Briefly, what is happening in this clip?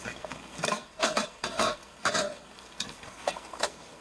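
Upturned glass jar knocking and rattling against the bottom of a stainless steel pot of boiling water, with irregular clicks over the bubbling of the water, as the jar is sterilized.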